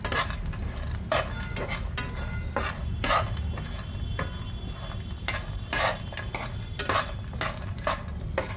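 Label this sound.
spatula stirring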